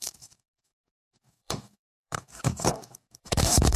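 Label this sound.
microphone handling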